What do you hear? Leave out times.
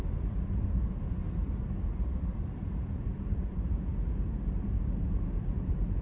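Car driving, with a steady low rumble of engine and tyres.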